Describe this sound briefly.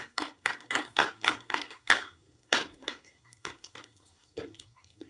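Slate pencils being bitten and chewed: sharp, dry crunches in bursts separated by short pauses.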